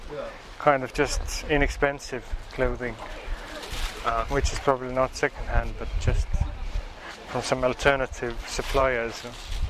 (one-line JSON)
{"title": "Baltijaam Market -Andres discuss second hand products", "date": "2008-04-21 12:31:00", "description": "conversation with Andres Kurg about history and trajectory of Baltijaam market", "latitude": "59.44", "longitude": "24.74", "altitude": "18", "timezone": "Europe/Tallinn"}